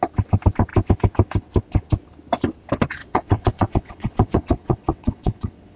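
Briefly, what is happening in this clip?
Chef's knife slicing through cremini mushrooms and tapping on a wooden butcher-block cutting board.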